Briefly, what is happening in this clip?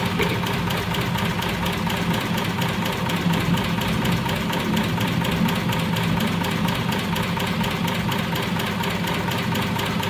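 Homemade magnetic crank mechanism running steadily, driven by small 12 V DC electric motors: a continuous mechanical hum with a fast, even knocking rhythm from the moving linkage.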